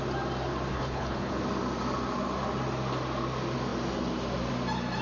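Steady low engine hum of motor vehicles with traffic noise, running without a break.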